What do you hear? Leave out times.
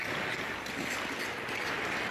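Ice skate blades scraping and carving across a bandy rink, with scattered sharp clicks of bandy sticks striking balls.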